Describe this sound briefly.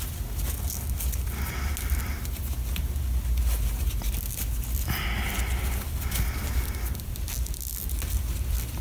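A cloth snake bag being handled as its knotted neck is picked open: fabric rustling and rubbing in short patches, with scattered small clicks, over a steady low hum.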